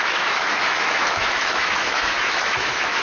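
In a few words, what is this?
audience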